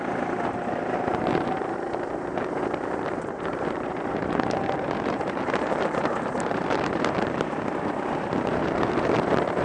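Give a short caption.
Go-kart engine running at speed, heard from on board, its pitch rising and falling as the kart goes through the corners.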